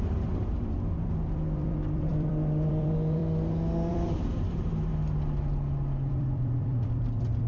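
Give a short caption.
A Nissan Skyline R33's turbocharged RB25DET straight-six is accelerating hard, heard from inside the cabin.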